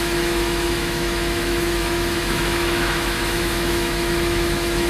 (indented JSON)
{
  "title": "cologne, landsbergstreet, wood carving",
  "date": "2011-11-17 13:29:00",
  "description": "At a local timber dealer. The sound of wood carving and wood transportation in the workshop patio.\nsoundmap nrw - social ambiences and topographic field recordings",
  "latitude": "50.93",
  "longitude": "6.96",
  "altitude": "52",
  "timezone": "Europe/Berlin"
}